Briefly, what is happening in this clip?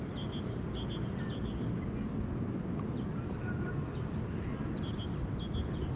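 Outdoor ambience: a small bird chirping in runs of short, quick high notes that come and go, over a steady low background rush.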